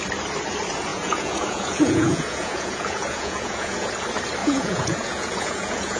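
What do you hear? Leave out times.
A dog being freed from a steel leg-hold trap yelps and barks in a few short spells, over the steady rush of a mountain stream.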